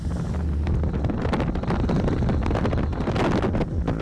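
Wind rushing over the microphone with the low rumble of a moving car's road noise, heard from inside the car on a wet road.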